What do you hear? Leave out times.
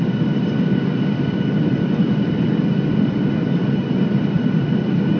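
Steady cabin noise inside a Boeing jetliner on descent: a dense rumble of the engines and rushing air.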